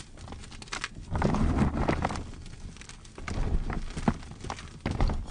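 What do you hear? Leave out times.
Dried hearts of BSN gym chalk, made from chalk and water, cracking and crumbling as they are crushed: a dense run of crisp snaps.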